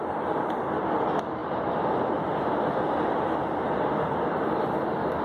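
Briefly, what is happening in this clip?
Metro train running through a tunnel, heard from inside the car: a loud, steady rush of wheels on rails.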